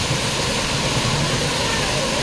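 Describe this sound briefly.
Small waterfall cascading over rock ledges: a steady, even rush of falling water.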